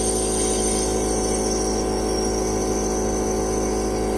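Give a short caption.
Nebulizer compressor running with a steady hum.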